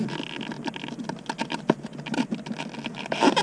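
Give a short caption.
Handling noise of a thin plastic cup held in a nitrile-gloved hand, scraping, crinkling and tapping against the compartment while it is tipped to pour two-part expanding foam.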